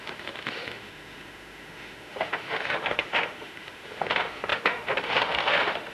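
Rustling and crinkling of a paper map being handled, in three bursts, the last and loudest near the end, over a faint steady low hum.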